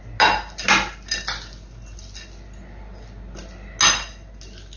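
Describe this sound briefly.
Metal spoon clinking and scraping against a ceramic bowl while stirring fried peanuts, chopped onion and tomato. Irregular sharp clinks.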